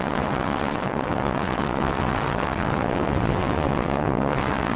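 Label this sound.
wind noise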